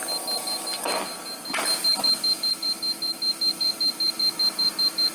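Handheld EMF meter (KMOON GM3120) beeping its alarm in rapid, even pulses of one high tone, about six a second, set off by the strong field at the 15 kV negative ion generator. Two handling knocks come in the first two seconds.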